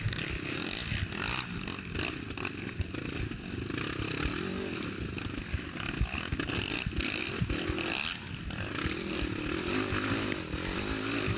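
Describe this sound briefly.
Race quad (ATV) engine running hard, its pitch rising and falling as the throttle is worked, heard from the rider's helmet. Knocks and rattles from the machine bouncing over rough, rooty ground run through it.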